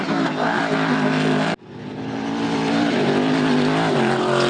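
Off-road racing truck's engine revving hard as it drives across dirt. About two seconds in the sound cuts out abruptly for a moment, then the engine note builds back up and holds steady.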